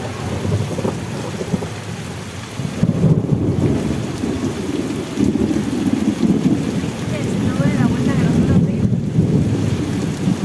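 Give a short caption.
Heavy tropical rain pouring steadily, with thunder rolling several times.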